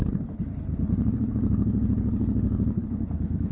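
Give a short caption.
Triumph Scrambler 1200 XC's 1200 cc parallel-twin engine running as the bike rides through town.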